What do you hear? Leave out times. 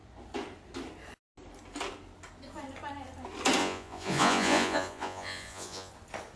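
Repeated knocks and clatter from a child's ride-on toy horse hopping along the floor with a plastic toy car dragged behind it.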